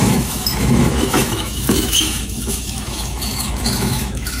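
Miniature poodle chewing a piece of apple: faint, wet chewing with scattered small clicks, busiest in the first couple of seconds.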